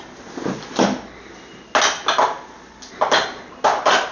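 Wheels of a Graco Trekko Duo Sport Luxe tandem stroller being taken off and handled, giving a series of irregular sharp clicks and knocks.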